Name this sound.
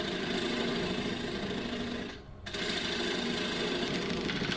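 wood lathe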